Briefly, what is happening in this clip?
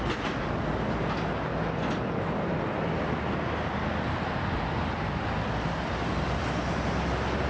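Steady road traffic: cars and lorries passing close by, with engine and tyre noise.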